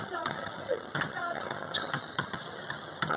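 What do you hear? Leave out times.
Basketballs bouncing on the court during a team practice, many sharp, irregular bounces overlapping from several balls at once, with voices in the background.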